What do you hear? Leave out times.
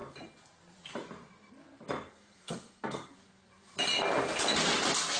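A gull knocking about among the dishes on a kitchen counter, with a series of sharp knocks and clinks.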